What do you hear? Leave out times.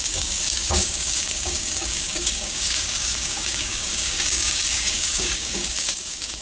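Onions, garlic and green chili sizzling as they fry in oil in a wide, shallow metal pan, stirred with a silicone spatula that clicks and scrapes against the pan now and then.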